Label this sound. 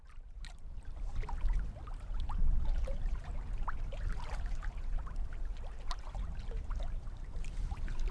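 waves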